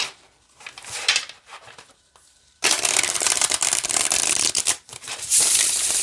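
A deck of gilt-edged tarot cards being riffle-shuffled on a table. First a few taps and clicks as the deck is split, then a dense riffling rattle of cards interleaving for about two seconds. A second, softer rustle follows as the bridged cards cascade back into one stack.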